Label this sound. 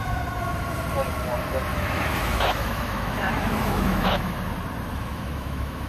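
fire truck siren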